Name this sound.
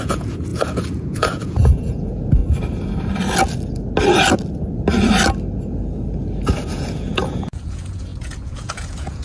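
knife chopping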